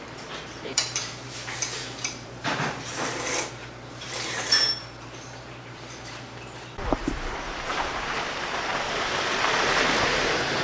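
Metal spoon and chopsticks clinking against a stainless steel soup bowl: scattered light clinks and one ringing clink about five seconds in. About seven seconds in it cuts off abruptly and gives way to a steady rushing noise that swells toward the end.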